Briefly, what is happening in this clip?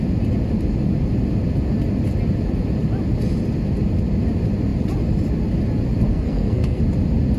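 Steady cabin noise of an Airbus A320 on approach: the low rumble of the engines and rushing air heard from a window seat inside the cabin.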